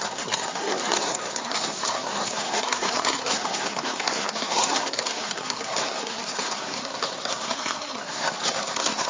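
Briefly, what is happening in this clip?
Plastic baby walker's small wheels rolling over asphalt.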